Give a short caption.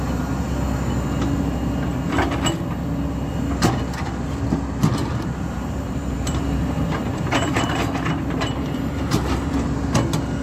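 JCB JS205 tracked excavator's diesel engine running steadily as the bucket digs into sand.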